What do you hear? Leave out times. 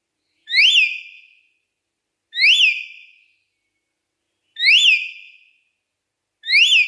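Black-capped lory calling.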